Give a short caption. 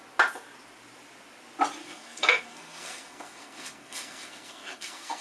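Wooden offcuts and boards being handled, stacked and set down, giving scattered sharp knocks and clacks of wood against wood and metal at irregular intervals.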